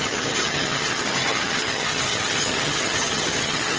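Wöhler HFA-MIDI radiator-roller assembly machine running in automatic mode: a loud, steady mechanical noise with a faint constant tone underneath.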